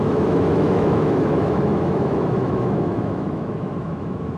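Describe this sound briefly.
Small Unit Support Vehicle, a tracked over-snow carrier, running.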